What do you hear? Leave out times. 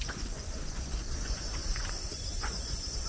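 Insects singing steadily: a continuous high buzz with a fast, regular pulsing chirp above it. Faint footsteps of someone walking on a paved path.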